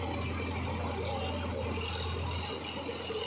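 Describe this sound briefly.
Sonalika DI 745 III tractor's diesel engine running steadily under load while its rear rotavator churns through flooded paddy mud. The level drops and jumps back suddenly a few times.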